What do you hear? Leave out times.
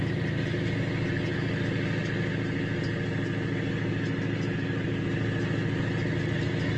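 A riverboat's engine running steadily under way: a constant low engine drone with a rush of noise over it.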